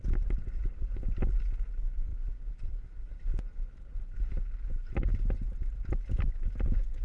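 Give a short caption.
Mountain bike rattling and clattering down a rough dirt trail, picked up through a handlebar-mounted camera: irregular knocks and jolts over a steady low rumble.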